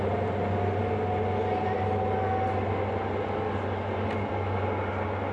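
HST (Class 43) power car's diesel engine running as the train moves away: a steady low drone with a thin whistling tone that rises slowly in pitch.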